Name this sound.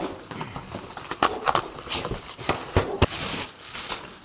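cardboard box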